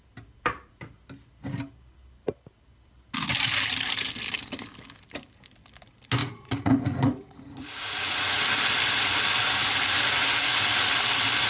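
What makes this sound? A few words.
water tap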